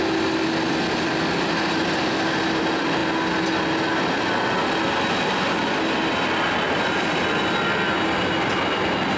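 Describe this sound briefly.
Boeing 767-300ER's twin turbofan jet engines running at taxi power: a steady, loud whine over a low hum that hardly changes in level.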